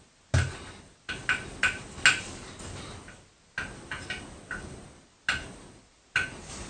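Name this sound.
hex key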